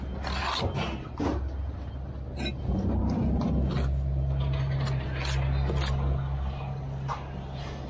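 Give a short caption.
Bricklaying close up: a steel trowel scraping mortar and bricks being knocked into place, with sharp taps and knocks scattered through. Under it runs a steady low engine hum.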